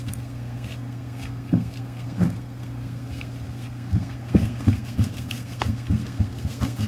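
Gloved fingers dabbing and smoothing wet fire-resistant mortar over nichrome wire coiled on an iron barrel: soft, irregular taps and thumps, coming more often from about halfway on.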